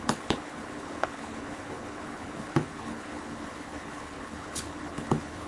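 Joystick-controlled pan-tilt rig of small hobby servos giving a few sharp, irregular clicks as it is steered, over a faint steady hum.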